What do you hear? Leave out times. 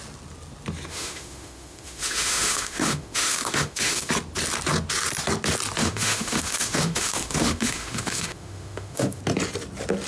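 Slime being pressed, stretched and squeezed by hand, giving a dense run of sticky crackles and pops as trapped air breaks through.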